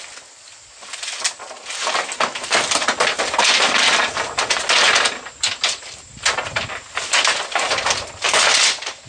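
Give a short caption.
Wood being worked by hand with a cutting tool.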